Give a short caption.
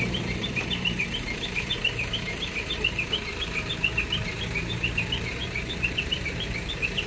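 ACE Hydra mobile crane's diesel engine running steadily.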